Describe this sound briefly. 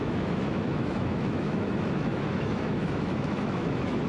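Grain hopper wagons of a broad gauge freight train rolling past, a steady rumble of steel wheels on the rails.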